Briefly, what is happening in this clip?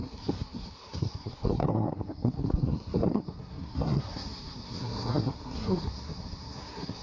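Wind rushing and buffeting over the microphone in irregular gusts, with frequent sudden loud swells, during a fast descent under a paraglider's deployed reserve parachute.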